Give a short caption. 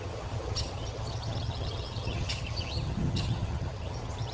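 Great spotted woodpecker chick calling from its nest hole: short, sharp, high calls repeated over and over, begging to be fed.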